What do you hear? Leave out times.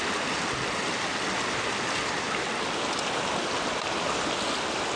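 Stream water rushing steadily.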